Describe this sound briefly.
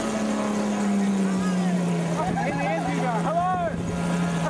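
Motorboat engine running steadily.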